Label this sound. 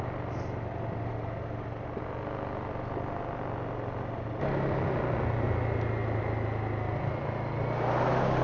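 ATV engine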